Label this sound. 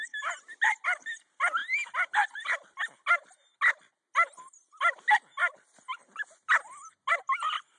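dog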